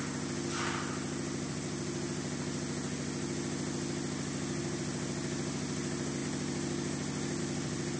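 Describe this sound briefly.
Richpeace four-head CNC punching and perforation machine running.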